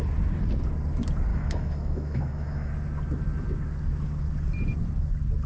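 Wind rumbling on the microphone, a steady low rumble, with a few short sharp clicks.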